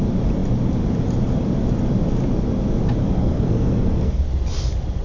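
Steady low rumble of airflow and engines inside an Airbus A380 in flight, which drops away about four seconds in and is followed by a short hiss.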